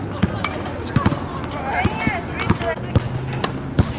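Tennis balls being struck by rackets and bouncing on a hard court: sharp pops come in an uneven series, about a dozen in four seconds, with a faint voice or call around the middle.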